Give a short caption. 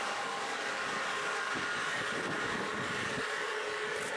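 Two coupled railway locomotives running light past at speed.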